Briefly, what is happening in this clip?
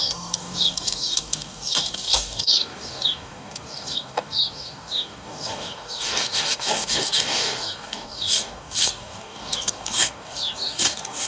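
A knife skinning a bull's head: irregular short scrapes and ticks as the blade cuts and peels the hide from the flesh, with a few sharper knocks.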